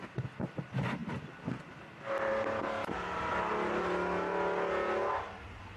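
A few sharp knocks and taps, then a loud, steady, engine-like motor sound that starts about two seconds in and stops about three seconds later.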